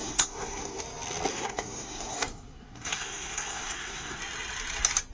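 NEC SuperBeta HiFi VCR's tape loading mechanism running through its threading cycle: a steady whirr of the loading motor and gears with a few sharp clicks. It stops briefly about halfway, then runs again and ends in clicks near the end.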